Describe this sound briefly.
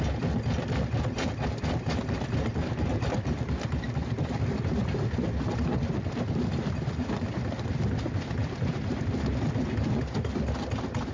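Jaw crusher running and crushing stone between its corrugated steel jaw plates, a loud, steady, rhythmic mechanical pounding and grinding.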